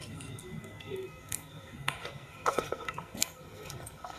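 A handful of faint, light clicks and taps: multimeter probes and their leads being lifted off the circuit board and handled.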